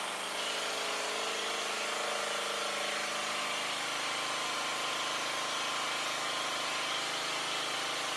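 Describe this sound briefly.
4 hp Briggs & Stratton single-cylinder engine driving a Wincharger 1,500-watt generator, running steadily at its governed speed with no change in pitch or loudness.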